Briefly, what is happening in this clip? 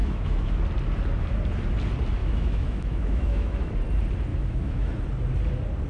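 New York City subway train running on the elevated BMT Astoria Line, a loud steady rumble, with a faint high thin tone coming and going.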